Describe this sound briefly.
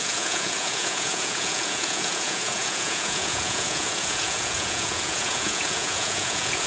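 Steady rain falling, an even hiss of many drops.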